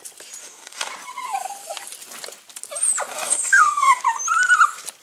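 Italian greyhound whining: a run of high, wavering whines that slide downward in pitch, the loudest and longest coming from about halfway through.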